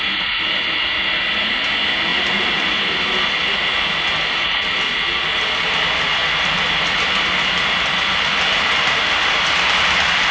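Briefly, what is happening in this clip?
Märklin model train rolling along the layout track.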